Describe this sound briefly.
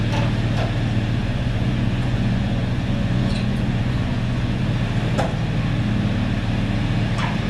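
An engine running steadily, a low even drone, with a few faint clicks and knocks from handling on the bench.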